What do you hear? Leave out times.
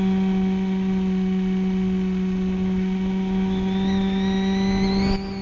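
Onboard recording of an EasyStar RC plane's 2835/16 brushless electric motor and propeller in flight, with wind noise on the microphone.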